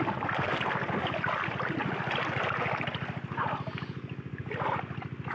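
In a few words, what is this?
water splashing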